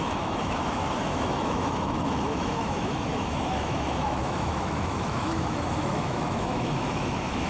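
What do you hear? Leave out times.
Steady hiss of rain and traffic on wet city streets.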